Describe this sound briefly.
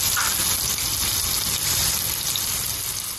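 Sardines sizzling steadily in hot oil in a shallow pan with curry leaves.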